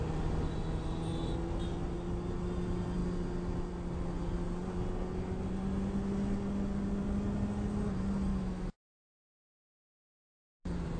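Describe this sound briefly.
Suzuki Hayabusa's inline-four engine running at steady moderate revs while the bike is ridden, with wind noise on the microphone.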